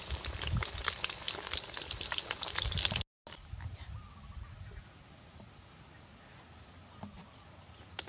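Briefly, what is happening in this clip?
Flour-coated fish frying in hot oil in a wok over a wood fire: a steady sizzle full of small crackles and pops.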